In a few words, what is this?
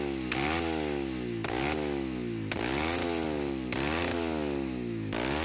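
motorcycle exhaust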